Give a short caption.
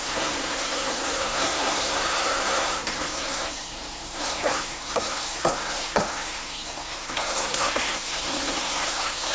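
Salon handheld rain shower head spraying water onto thick wet hair and splashing into a shampoo basin, a steady rush of water, with a few sharp clicks.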